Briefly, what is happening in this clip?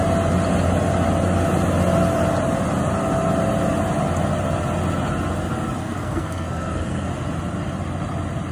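Case IH Quadtrac 470 tracked tractor running under load as it pulls a Väderstad CrossCutter disc cultivator through stubble, a steady low engine drone with a rushing noise from the working machine.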